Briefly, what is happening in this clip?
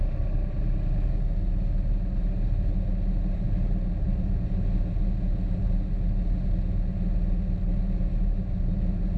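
Motor vehicle running steadily at road speed, its engine hum over a heavy low rumble.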